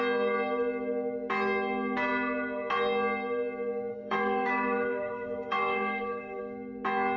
Rixensart, Belgique - Genval bells
Manual ringing of the two bells of the Genval church. These bells are poor quality and one is cracked.
Rixensart, Belgium, 14 August 2010